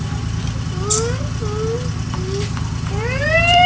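A parked van's engine idling steadily while it warms up. Over it a child's voice calls out in short sliding sounds, then gives one long rising call near the end.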